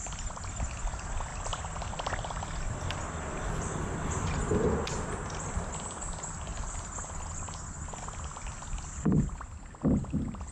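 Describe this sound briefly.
Outdoor lakeside ambience with a steady high insect drone, crickets or similar, running throughout.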